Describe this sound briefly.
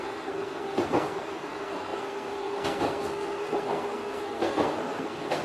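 Onboard running sound of a Fukui Railway 200 series electric car at speed.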